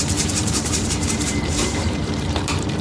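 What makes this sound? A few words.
spice shaker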